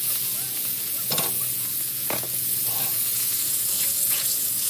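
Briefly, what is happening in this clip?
Tenderloin steaks and garlic sizzling steadily in hot fat in a cast-iron skillet. A metal basting spoon clinks against the pan a few times.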